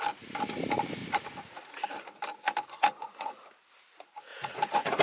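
Plastic gauge pod and an aftermarket gauge being handled in a car's dash: irregular small clicks and knocks, with a low rubbing, rustling noise in the first couple of seconds.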